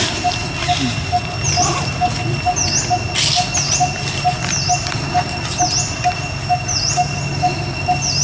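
Outdoor ambience with birds: a short low note repeated evenly about two and a half times a second, a high chirp that dips and rises about once a second, and a steady high-pitched tone, with a couple of brief rustles in the middle.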